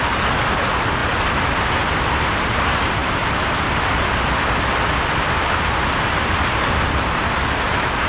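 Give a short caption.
Steady rain falling on a barn roof, an even wash of sound with no single drops or thunder standing out.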